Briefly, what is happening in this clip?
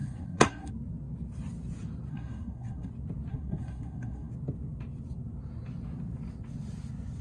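Steady low rumble of an SBB Giruno (RABe 501) train running, heard inside the passenger coach, with several sharp clacks as a seat-back fold-down tray table is opened and handled.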